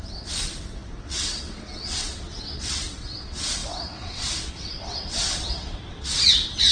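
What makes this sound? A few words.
parakeet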